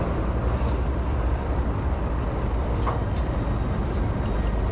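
A truck on the move: steady engine and road noise, with a few faint clicks.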